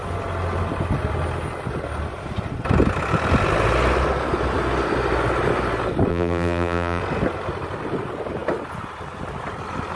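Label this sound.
loader engine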